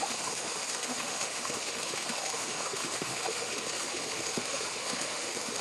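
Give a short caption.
Small mountain stream trickling and gurgling.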